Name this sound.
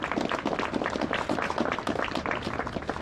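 crowd applause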